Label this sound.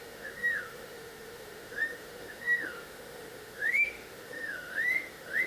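cockatiel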